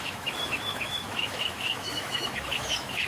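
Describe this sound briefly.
Birds chirping in a quick run of short high calls, with a steady background hiss beneath.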